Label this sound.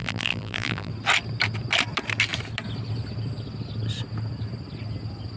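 air rifle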